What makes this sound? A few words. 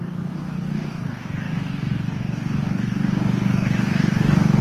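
vehicle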